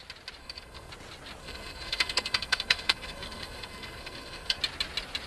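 Chorus of barking geckos calling: many rapid, sharp clicking chirps, densest about two seconds in and again near five seconds. The males call to attract females.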